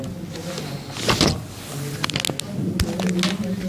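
A handful of soft clicks and taps at irregular intervals, starting about a second in, over a faint low hum.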